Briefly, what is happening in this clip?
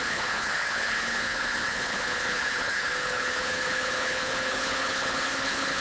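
Suzuki sport bike's engine running hard on track, its pitch falling and rising again several times with throttle and gear changes, under loud wind rush over the onboard camera.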